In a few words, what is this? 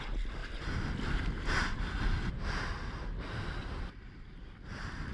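water splashing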